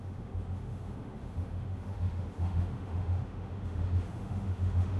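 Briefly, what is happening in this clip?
Toronto subway T-1 train with VVVF inverter drive running, heard from inside the car.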